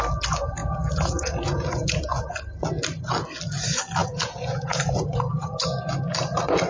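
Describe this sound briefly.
Close-miked chewing and mouth sounds of a person eating fried chicken and rice by hand, with irregular wet smacks and crunches, over a steady low hum.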